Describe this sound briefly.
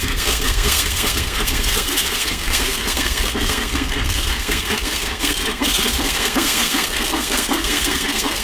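Aluminium foil crinkling and rustling as it is unrolled and pressed and folded by hand around a banana-leaf-wrapped leg of lamb, a continuous run of small crackles.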